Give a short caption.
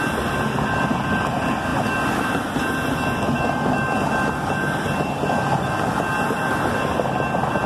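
Level-crossing warning bells ringing steadily with the gates down, over the continuous rushing rumble of a Metro Expo Line light-rail train passing.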